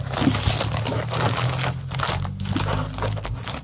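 Paper postage stamps and paper scraps rummaged through by hand in a clear plastic storage box: continuous crinkling and rustling of paper with many small crackles and taps.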